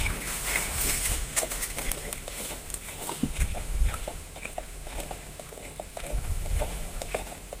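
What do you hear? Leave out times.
A stick stirring a thick pesticide slurry in a plastic tub.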